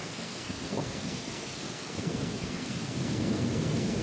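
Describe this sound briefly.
Heavy summer downpour, rain pouring steadily.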